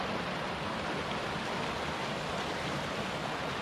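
Steady, even rush of water from a mountain stream tumbling over rocks.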